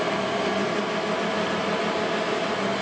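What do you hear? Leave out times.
Radio-controlled construction model machines running, their motors giving a steady mechanical whine whose tones shift as they work.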